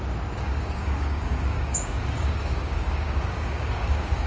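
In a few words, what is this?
cardinal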